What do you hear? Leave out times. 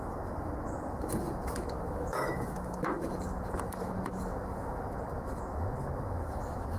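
A glass mason jar and its metal screw lid handled on a wooden table: a few sharp clinks and knocks.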